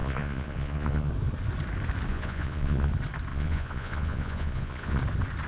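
Wind buffeting the microphone of a camera on a mountain bike riding over a rocky dirt trail, a steady low rumble with scattered small clicks and rattles from the tyres and bike.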